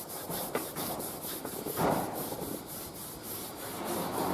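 A strip of microfiber cloth loaded with metal polish is rubbed around a crankshaft journal of a 308 V8, a soft cloth-on-metal rubbing as the journal is polished smooth after sanding.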